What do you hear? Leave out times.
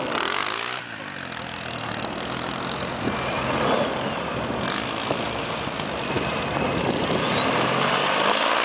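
Airboat engine and propeller running hard as the boat speeds across shallow water, its pitch rising and falling.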